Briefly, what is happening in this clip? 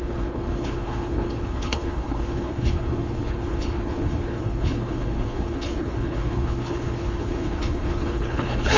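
A steady mechanical hum with a constant low tone.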